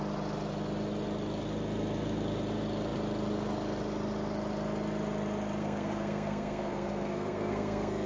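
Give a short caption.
Gasoline push lawn mower running under load as it cuts grass, its engine pitch dipping and recovering a few times as it meets thicker grass.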